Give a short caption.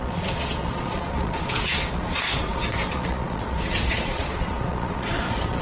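Plastic-and-card retail packaging being pried open by hand: small crackles with a few sharp snaps.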